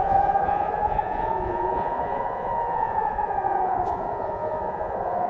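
Air raid siren wailing, its pitch rising slowly to a peak about two and a half seconds in, falling for about two seconds, then starting to rise again near the end.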